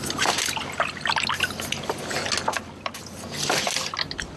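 Water sloshing and dripping in a few small, irregular splashes, from a landed smallmouth bass being held in the river to let it breathe.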